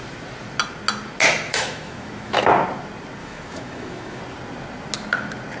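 An egg tapped on the rim of a small bowl and cracked open: several sharp taps, the loudest about two and a half seconds in. Near the end come two lighter clicks of the eggshell halves as the yolk is separated from the white.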